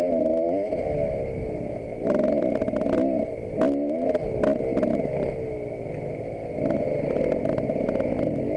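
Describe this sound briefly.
Enduro dirt bike engine running under the rider, muffled, its pitch rising and falling over and over as the throttle is worked along a trail. Many short knocks and clatters from the bike going over rough ground run through it.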